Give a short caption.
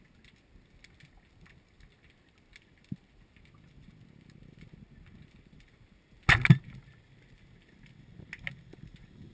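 Underwater sound picked up through a GoPro's sealed housing.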